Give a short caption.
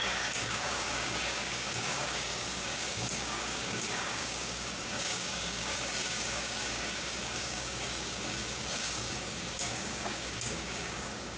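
Long steel spatula stirring thick tomato chutney with jaggery in a steel kadai over a gas flame. A steady sizzle runs under frequent, irregular sharp clinks of the spatula against the pan.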